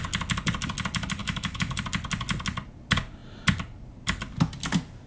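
Computer keyboard keys clicking as code is selected and deleted in a text editor: a quick, even run of keystrokes for about three seconds, then a few separate key presses.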